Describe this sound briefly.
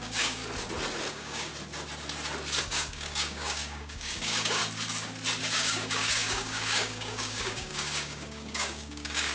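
Latex modelling balloons squeaking and rubbing against each other in quick, irregular strokes as a long balloon is twisted and wrapped around an inflated balloon figure.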